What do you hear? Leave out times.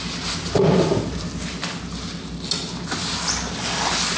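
Dishes and pans being washed by hand at a kitchen sink: steady scrubbing and rubbing, broken by clanks of dishware.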